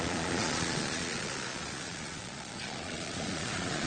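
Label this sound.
ocean waves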